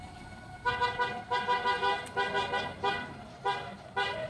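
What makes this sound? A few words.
vehicle horn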